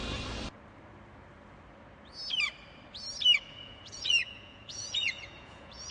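A bird gives five high, whistled calls about a second apart, each sweeping down in pitch. A short stretch of outdoor noise before them cuts off abruptly about half a second in.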